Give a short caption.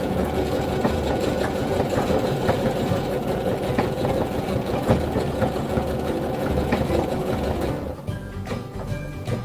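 Bernette Chicago 7 embroidery machine running a design, its needle stitching in a rapid, steady rhythm as the hoop carries the fabric under it.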